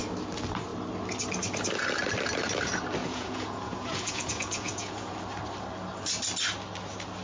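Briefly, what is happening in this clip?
Smooth Brussels Griffon puppies playing, giving short high-pitched yips and squeals.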